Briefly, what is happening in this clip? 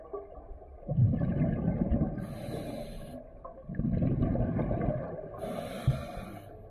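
A scuba diver breathing through a regulator underwater, about six breaths. Each has a short sharp hiss as air is drawn through the regulator and a longer low rumble of exhaled bubbles.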